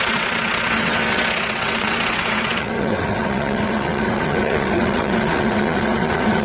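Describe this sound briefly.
ASMI power-assisted spinal mobilisation machine running, its handheld applicator buzzing rapidly against the patient's upper back.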